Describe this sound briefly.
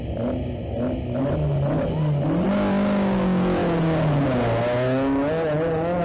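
Rally car engine passing close at speed.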